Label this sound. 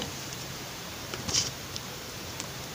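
soldering iron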